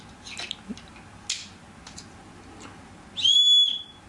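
Whistle on a paracord survival bracelet blown once near the end: a short, shrill, steady blast about half a second long. Before it, a few light clicks from handling the bracelet.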